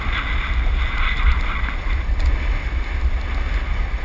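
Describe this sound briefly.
Wind buffeting the microphone of a camera carried down a ski run, with a snowboard sliding and scraping on packed snow.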